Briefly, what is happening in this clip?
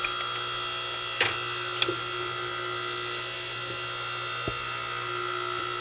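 A DR 5-ton electric log splitter's motor and hydraulic pump hum steadily while the ram forces a large round onto the wedge.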